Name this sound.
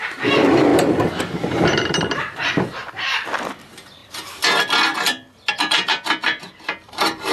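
stove damper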